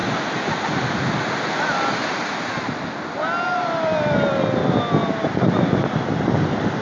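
Ocean waves breaking and washing up the shore in a steady rush, with wind buffeting the phone's microphone in low gusts.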